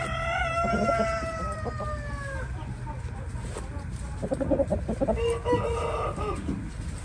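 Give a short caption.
Shamo gamefowl.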